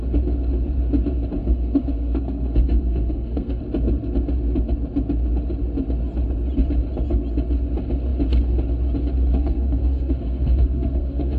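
Railroad speeder (track motorcar) running along the rails: its small engine's steady drone, with frequent clicks and rattles from the car and its steel wheels on the track.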